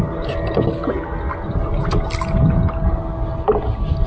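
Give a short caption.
A single wooden paddle working a small wooden canoe: irregular paddle splashes and knocks against the hull over water wash and a steady low hum.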